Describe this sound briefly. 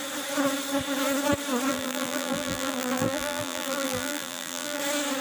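Honeybees buzzing densely around an open hive: a loud steady hum, with single bees' pitch rising and falling as they fly close. A few soft low knocks come through the hum.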